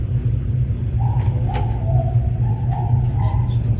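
A bird calling in a series of short, clear notes that step up and down in pitch, starting about a second in, over a steady low hum.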